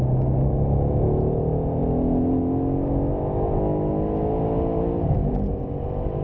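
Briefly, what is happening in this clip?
2018 Aston Martin Vantage's twin-turbo V8 under hard acceleration, heard from inside the cabin.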